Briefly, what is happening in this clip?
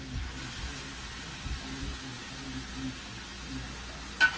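Chicken backs frying in a hot pot with a steady sizzle, stirred with a utensil that knocks and scrapes against the pot now and then.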